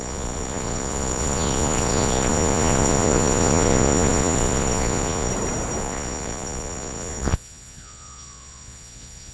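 Rainforest insect chorus: a steady high-pitched whine with a louder rasping drone that swells and fades away. It cuts off abruptly near the end to quieter forest ambience, where a short falling whistle sounds once.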